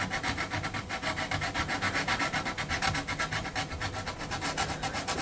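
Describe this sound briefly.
Sandpaper rubbed by hand over a wooden chair rail in quick, short back-and-forth strokes, smoothing a glued repair.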